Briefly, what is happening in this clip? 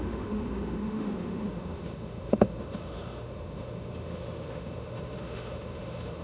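A motor vehicle passing by, its engine note falling steadily in pitch as it fades away.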